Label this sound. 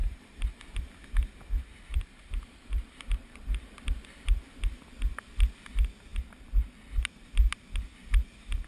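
footsteps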